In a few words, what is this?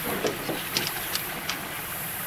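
boat knocks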